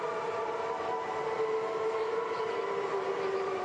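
Industrial roll-to-roll sublimation rotary heat press running: a steady mechanical whine of several held tones that drift slightly lower in pitch, over a continuous noisy hum.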